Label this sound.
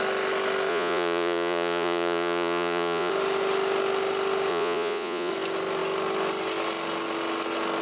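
RC loader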